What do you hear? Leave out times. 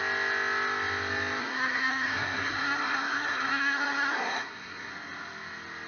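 Drag race car's engine idling at the starting line.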